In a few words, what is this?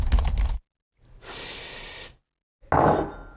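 keyboard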